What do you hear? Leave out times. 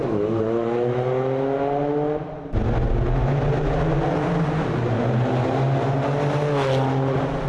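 Toyota GR Yaris's 1.6-litre turbocharged three-cylinder engine heard through an Akrapovic titanium Slip-On Race Line exhaust, revving.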